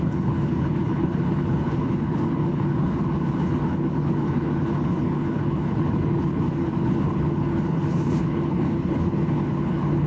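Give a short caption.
Boeing 737-800's CFM56 jet engines at idle during pushback, heard inside the cabin as a steady hum with a low drone and a few fixed tones.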